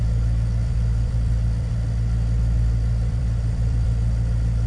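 Steady low hum with a faint even hiss, unchanging throughout and with no speech.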